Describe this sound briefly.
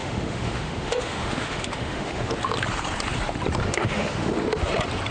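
Strong wind buffeting the microphone on open water ahead of a thunderstorm, with scattered knocks and rustles of fishing gear and bottles being picked up and packed away.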